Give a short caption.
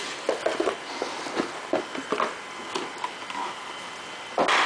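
Cardboard trading-card mini-boxes being slid out of their display box and set down on a table: rustling and scraping of cardboard with light knocks.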